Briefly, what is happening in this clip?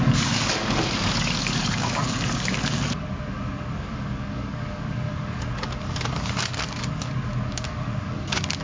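Hot oil in a commercial deep fryer sizzling loudly as frozen fries go into the basket.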